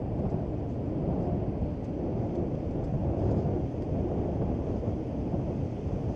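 Steady low rumble of wind buffeting the camera microphone, mixed with the noise of the surf. The higher hiss drops away sharply less than half a second in.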